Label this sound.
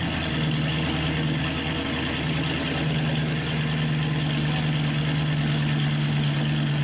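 engine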